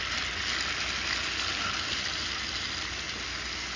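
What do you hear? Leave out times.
Many battery-powered TrackMaster toy trains running together on plastic track, giving a steady whirring of small motors and wheels.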